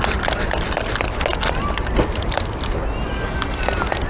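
Irregular clicks and knocks from a handheld phone-on-tripod rig being shaken hard, several a second at first and thinning out later.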